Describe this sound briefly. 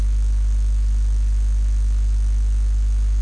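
Steady low electrical mains hum with a faint hiss underneath, unchanging throughout.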